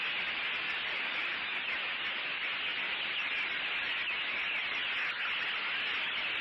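Loud, steady, dense din of a vast swarm in flight, a hissing chatter made up of countless overlapping tiny calls or wingbeats.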